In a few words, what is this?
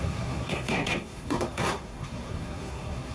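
wok and ladle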